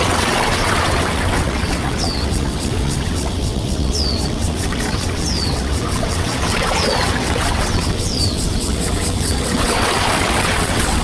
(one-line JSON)
{"title": "淡水河, New Taipei City - Morning in the river", "date": "2015-07-18 06:19:00", "description": "Tide, In the dock, There are boats on the river\nZoom H2n MS+XY", "latitude": "25.17", "longitude": "121.43", "altitude": "3", "timezone": "Asia/Taipei"}